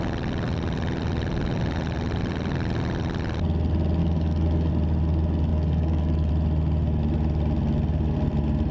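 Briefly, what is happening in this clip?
Single-engine light plane's engine and propeller running steadily at climb power, mixed with heavy wind rush, heard through action cameras mounted on the plane. The sound switches abruptly between a broad wind rush and a deeper, steadier engine hum several times.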